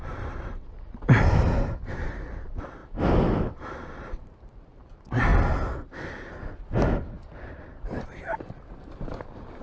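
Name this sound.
breathing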